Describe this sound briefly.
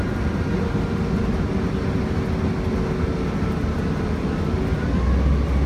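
City bus running steadily: a continuous low engine rumble with a faint whine that sags slowly in pitch.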